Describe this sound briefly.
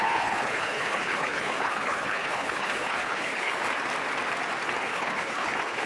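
Concert hall audience applauding steadily.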